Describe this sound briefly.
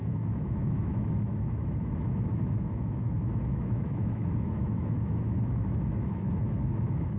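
Steady cabin noise inside a Boeing 737-900 in flight: the rumble of its CFM56 turbofan engines and the airflow past the fuselage, heaviest in the low range with a faint steady hum above it and no change in level.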